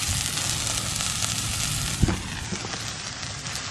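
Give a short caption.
New York strip steak sizzling in a carbon steel frying pan over a wood fire, a steady hiss.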